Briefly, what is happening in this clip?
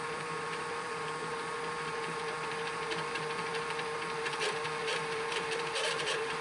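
Motor of a VHS tape rewinder running steadily with a humming whine as it rewinds a cassette.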